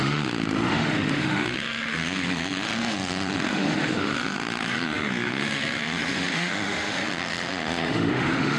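Several MX1-class motocross bikes racing, their engines revving up and down so the pitch keeps rising and falling with each throttle change.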